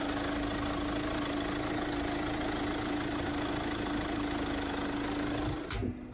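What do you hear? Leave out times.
Daewoo Winstorm's VCDi 16-valve diesel engine idling steadily with the bonnet open.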